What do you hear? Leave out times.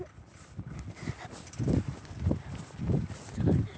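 Rustling, bumps and thumps from a handheld phone camera being carried and handled.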